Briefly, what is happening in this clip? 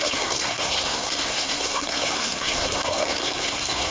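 Steady trickling and splashing of water from a garden pond pump's outflow, with faint low croaks of common frogs in the pool beneath it.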